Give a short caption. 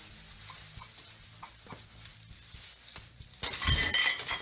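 Plastic grocery bags rustling and crinkling as they are loaded with weights.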